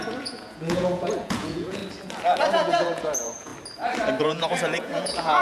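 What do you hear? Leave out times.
Basketball game play in a sports hall: the ball bouncing, sneakers squeaking on the floor in short high chirps, and players calling out to one another.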